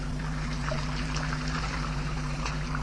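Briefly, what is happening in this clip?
African elephants wading in a shallow waterhole, the water sloshing and trickling with small irregular splashes, over a steady low hum.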